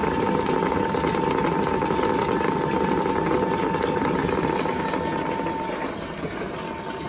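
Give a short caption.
Water gushing from a tap into a half-full tank, fed by a Salamander HomeBoost mains booster pump that is running with a steady whine over the splashing.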